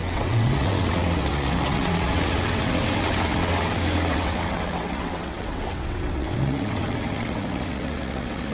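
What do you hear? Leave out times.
A motor vehicle engine idling.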